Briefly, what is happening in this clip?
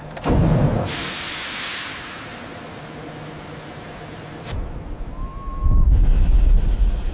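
Ship's boiler valve opened: a low machinery hum.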